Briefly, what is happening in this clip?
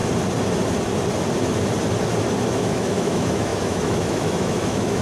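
Steady rushing airflow and engine noise of a KC-10 Extender tanker in flight, heard from inside the aircraft while its refueling boom is connected to a receiving jet.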